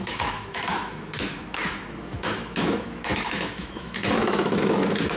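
Two Infinity Nado metal spinning tops clashing in a plastic stadium: repeated sharp clacks as their rims strike each other, about two or three a second. From about four seconds in, the hits run together into a denser, continuous rattle as the tops grind against each other.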